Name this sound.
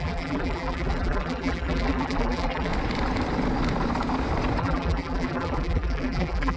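bike riding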